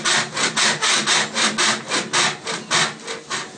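Doorway baby jumper rasping rhythmically as it bounces on its straps, about three or four rasps a second, dying away near the end as the bouncing stops.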